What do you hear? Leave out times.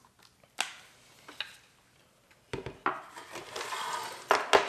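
Gear being handled on a wooden tabletop: a few separate knocks and clinks.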